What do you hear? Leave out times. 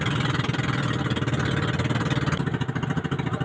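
Small wooden motorboat's engine running steadily, with water rushing past the hull.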